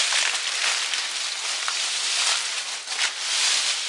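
Rustling and light crackling of dry cut palm fronds and brush, with a few small clicks.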